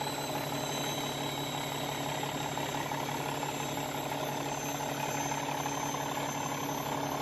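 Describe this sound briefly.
Cummins ISX diesel engine idling steadily, heard up close at the turbocharger and exhaust manifold, with the abnormal noise on the exhaust side that the owner links to a broken turbo or a leaking exhaust manifold or manifold gasket.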